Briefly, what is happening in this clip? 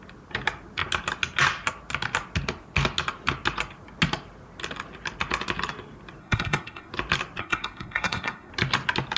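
Typing on a computer keyboard: runs of quick key clicks broken by short pauses, with a couple of louder single keystrokes.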